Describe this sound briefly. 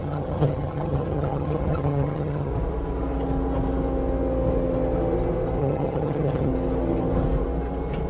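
Diesel engine of a compact tracked Caterpillar machine running steadily under working load, with a whine that bends up and down in pitch now and then.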